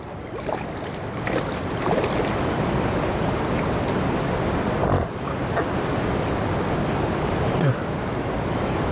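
A hooked bigmouth buffalo thrashing at the surface on a fishing line, making several sharp splashes, the two loudest about five and eight seconds in. Underneath runs the steady rush of swift spillway water.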